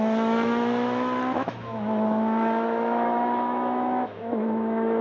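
Lancia Delta S4 Group B rally car's twincharged (turbo plus supercharger) four-cylinder engine accelerating hard, its note climbing in pitch through each gear. It dips briefly at two upshifts, the first with a sharp pop, and then pulls on.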